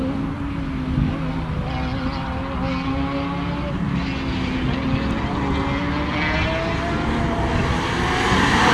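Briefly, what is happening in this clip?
A BMW E46 saloon's engine revving up and down as the car is driven hard through tight turns, its pitch rising and falling again and again.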